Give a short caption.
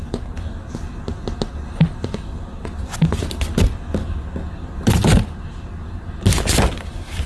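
Handling noise from a hand-held smartphone: irregular taps, knocks and rubs of fingers against the phone.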